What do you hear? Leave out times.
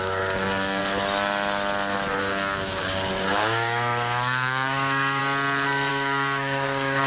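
Electric brushless outrunner motor and propeller of an FPV flying wing in flight, heard from the onboard camera.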